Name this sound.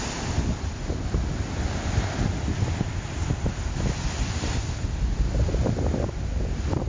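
waves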